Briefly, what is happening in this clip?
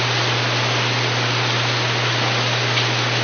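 Steady rain pattering on a porch roof, an even hiss with a few faint drop ticks, over a steady low rumble.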